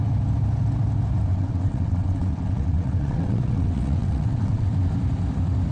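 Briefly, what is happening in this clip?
Car engines idling steadily at a drag strip start line, a Dodge Magnum SRT-8's 6.1-litre Hemi V8 among them, with a deep, even rumble and no revving.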